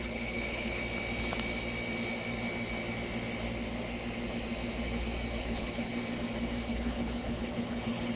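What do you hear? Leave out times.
Hermetic refrigeration compressor and condensing unit of a commercial undercounter refrigerator running steadily with an electric hum and a low pulsing rumble. It has just been started on a newly fitted start kit that replaces a burnt-out current relay.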